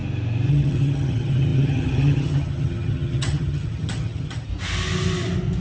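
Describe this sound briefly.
A steady low hum throughout.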